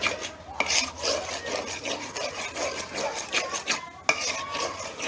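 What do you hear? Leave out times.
Metal spoon scraping around the bottom of an aluminium pot while stirring ground coconut and sugar, repeated rasping strokes with two short pauses. The sugar is being stirred in until it blends with the coconut.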